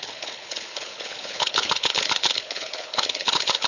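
Airsoft electric rifle firing on full auto: a fast mechanical rattle in two bursts, the first starting about one and a half seconds in and the second about three seconds in. Lighter rapid clicking of airsoft fire comes before them.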